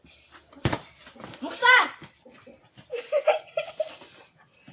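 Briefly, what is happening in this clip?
A child's voice.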